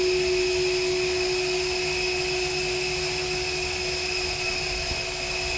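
CNC router spindle running with a steady high whine as its facing cutter takes a light 0.1 mm pass along an aluminum rail channel.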